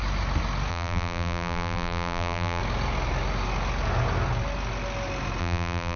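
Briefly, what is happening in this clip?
Diesel engine of a large farm tractor running steadily under load while pulling a disc harrow through a field.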